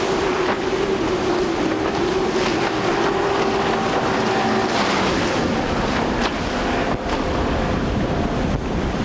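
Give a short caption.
Twin Yamaha 300 hp outboard motors on a Wellcraft powerboat running at speed, with water rushing off the hull.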